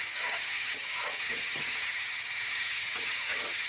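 Drumstick pods and potato pieces sizzling in hot oil in a kadai as they are stirred with a spatula, a steady frying hiss with occasional sharp taps and scrapes of the spatula against the pan.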